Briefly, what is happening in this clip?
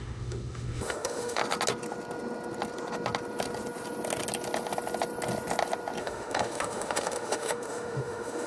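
Small metal plates of a vintage electric horn's mounting bracket clicking and clinking together as they are handled and pulled apart by hand. A few sharp clicks.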